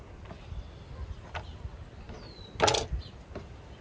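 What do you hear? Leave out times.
Fresh dill and parsley bunches rustling as they are handled on a wooden board.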